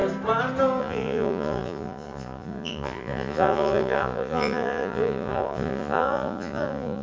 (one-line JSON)
{"title": "night ferry, solo entertainment aboard", "description": "recorded on night ferry trelleborg - travemuende, august 10 to 11, 2008.", "latitude": "55.18", "longitude": "13.04", "timezone": "GMT+1"}